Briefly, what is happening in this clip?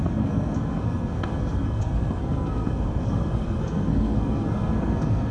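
Tennis balls struck and bouncing.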